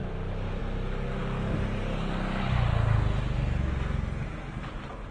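A motor vehicle driving past: engine hum with tyre noise that swells to a peak about three seconds in, then fades away.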